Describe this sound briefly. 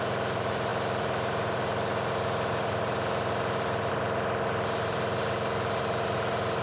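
Air compressor running steadily with a constant mechanical hum, under the hiss of a paint spray gun.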